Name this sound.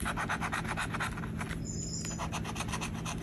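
scratch-off ticket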